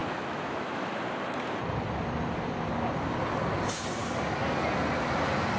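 FDNY fire engine (Squad 18's rig) pulling out, its diesel engine rumbling in from about one and a half seconds in. A short sharp hiss of air-brake release comes about three and a half seconds in, over steady loud street noise.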